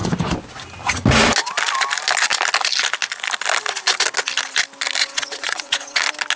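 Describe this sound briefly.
Camping gear being handled in an SUV's carpeted cargo area: a plastic storage bin and a camp stove case are lifted, shifted and set down. It makes many short knocks, clatters and scrapes.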